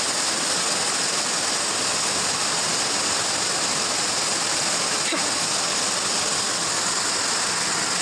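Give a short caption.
Heavy rain mixed with hail pouring down steadily onto a lawn and a concrete patio, a dense, even hiss.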